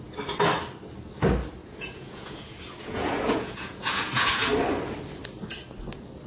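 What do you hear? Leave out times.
Kitchenware being handled on a counter.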